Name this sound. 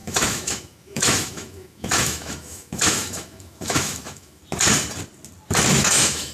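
trampoline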